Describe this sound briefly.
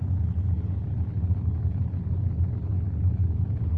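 Steady low rumble of background noise, even throughout, with no events standing out.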